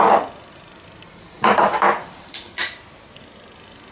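Dry-erase markers clattering against the whiteboard's tray as one is picked up: a short run of hard plastic knocks about halfway through, then two sharp clicks.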